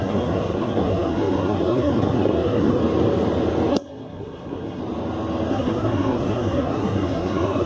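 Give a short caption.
Tractor engine and haybine mower-conditioner running steadily while cutting wheat, heard from inside the tractor cab.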